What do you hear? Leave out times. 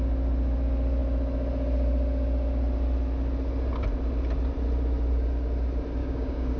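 JCB Hydradig 110W wheeled excavator's diesel engine and hydraulics running as a steady drone, heard from inside the cab while the boom is worked.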